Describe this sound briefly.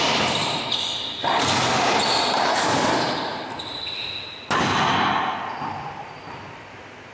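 Racquetball rally.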